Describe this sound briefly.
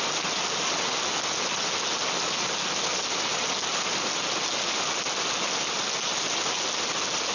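Steady rain falling: an even hiss with faint scattered ticks of drops, unchanging throughout.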